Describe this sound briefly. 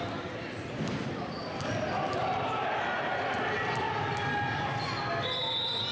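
A youth basketball game in a large gym. Spectators talk and call out while a basketball bounces on the court.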